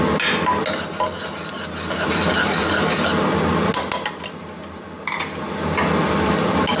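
Metal lid of a pressure cooker handled and lifted off, with sharp metal clanks about four seconds in. Onion, garlic and tomato masala paste sizzles in oil in the pot, and a steel spoon clinks against it near the end.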